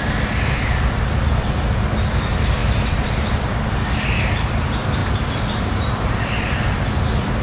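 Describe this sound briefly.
Crickets trilling steadily, with a few faint short bird chirps scattered through.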